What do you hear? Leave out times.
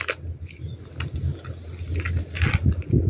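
Wind rumbling on a handheld microphone, with footsteps crunching on a gravel path.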